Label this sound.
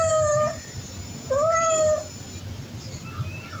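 cat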